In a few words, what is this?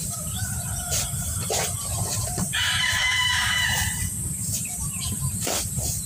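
rooster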